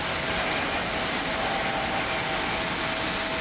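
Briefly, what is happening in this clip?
Airbus A321neo's Pratt & Whitney PW1100G geared turbofan engines running.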